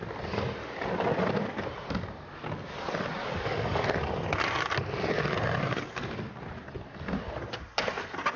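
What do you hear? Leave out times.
Skateboard wheels rolling and grinding on concrete bowls and ramps, with sharp knocks as the board and trucks hit the surface. The rolling noise breaks off abruptly several times and starts again.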